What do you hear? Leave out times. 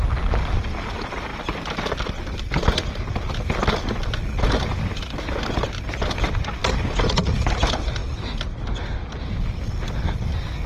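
Downhill mountain bike riding a rough dirt singletrack: knobby tyres rolling over dirt and roots while the bike rattles and knocks over bumps many times, over a constant low rumble.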